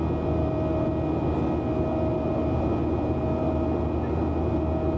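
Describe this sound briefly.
Steady engine drone of a Boeing 737-800's CFM56-7B turbofans heard inside the cabin over the wing during the climb after takeoff.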